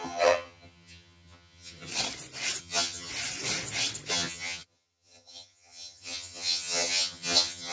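Dry raw rice being stirred and scraped around a pan with a spatula as it roasts, a gritty rustling scrape in irregular strokes. There is a short louder sound a little under half a second in, and the sound drops out completely for about a second midway.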